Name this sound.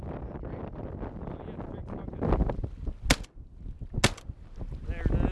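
shotgun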